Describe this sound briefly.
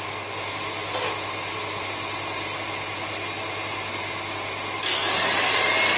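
Electric stand mixer whipping cream, its motor running with a steady whine.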